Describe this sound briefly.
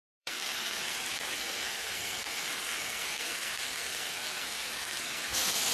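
Chicken and green-onion skewers sizzling on a grill pan.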